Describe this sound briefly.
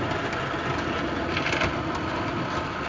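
Model railway train, a grey two-car unit, running under power over newly laid Peco points and a double slip. Its motor hums steadily and its wheels click over the rail joints and crossings.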